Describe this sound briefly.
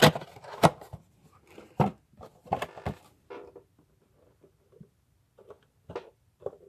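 Empty cardboard blaster box of trading cards being handled.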